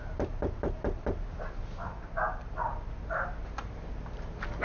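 Knuckles knocking on a house's front door: a quick run of about five knocks about a second in, then a couple of single knocks later.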